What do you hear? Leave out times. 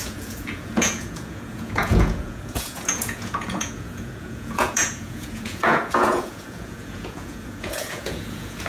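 Dishes, pans and cooking utensils being handled: a scattering of separate clinks and knocks.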